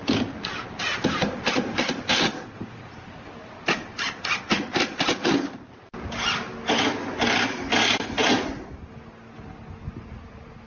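Cordless impact driver hammering screws into pine joints, in several short runs of rapid clatter with pauses between them as each screw is set and driven.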